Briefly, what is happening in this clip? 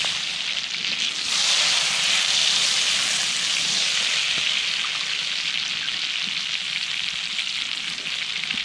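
Chopped onions frying and sizzling in a wide steel pan over a campfire, stirred with a wooden spatula.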